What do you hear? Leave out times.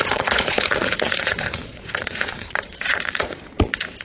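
A block of gym chalk set with cornstarch paste and glitter crumbling and crunching in the hands.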